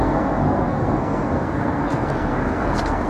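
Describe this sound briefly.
Road traffic noise.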